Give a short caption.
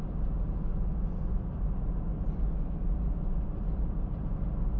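A car driving at a steady pace: an even, low rumble of road and engine noise that holds constant throughout.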